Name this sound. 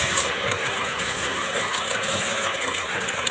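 machine noise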